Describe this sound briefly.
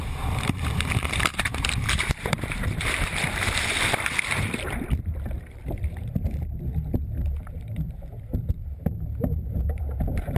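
Water splashing and rushing around an OC2 outrigger canoe as it is paddled through chop, over a heavy rumble of wind on the microphone.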